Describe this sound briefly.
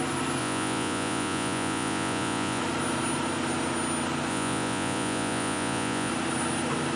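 Fishing trawler's engine running steadily under way, a constant drone with a steady high whine above it.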